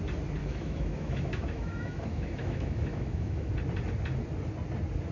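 Lake cruise boat under way, heard from aboard: a steady low rumble of its engine and hull.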